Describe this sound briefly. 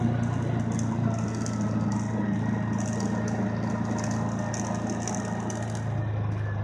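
ATV engine running at a steady pace while riding through snow.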